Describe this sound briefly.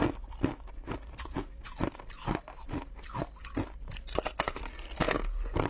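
A person biting and chewing a slab of hard, frost-covered ice close to the microphone.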